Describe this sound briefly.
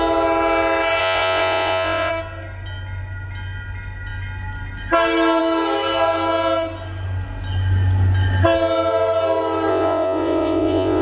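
MBTA commuter rail diesel locomotive approaching a grade crossing and sounding its multi-note chime horn in the crossing pattern: long, long, short, long. A low engine rumble runs underneath. The crossing signal bell rings steadily throughout.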